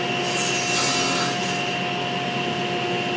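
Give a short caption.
SawStop table saw running with its steady whine while a board is pushed across the spinning blade at an angle to cut a cove. The blade bites into the wood in four separate passes, each a short rush of cutting noise, with a few light knocks in between.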